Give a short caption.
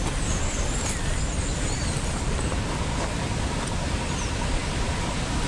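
Steady outdoor background hiss.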